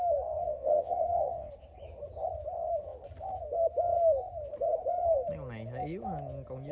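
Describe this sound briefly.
Several caged Malaysian-strain spotted doves cooing, short arched coos following one another closely and overlapping throughout.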